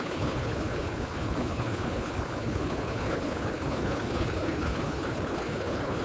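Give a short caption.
Hurricane wind and rain: a steady rushing noise of strong wind through large trees, with no let-up.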